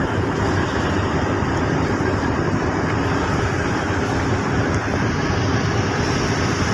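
A small boat's engine running steadily under way, a low hum under the rush of water and wind.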